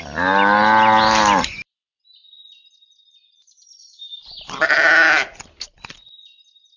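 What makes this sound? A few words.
sheep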